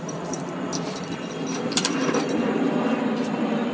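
A dog rolling and wriggling on its back on a bath towel over deck boards: rustling and scuffing, with scattered light clicks, the sharpest pair about one and a half seconds in.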